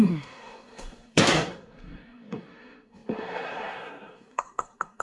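Hand tools and parts being handled in a car's engine bay during a spark plug change: a short loud rustle, a longer scuffling, then a quick run of about five sharp clicks near the end.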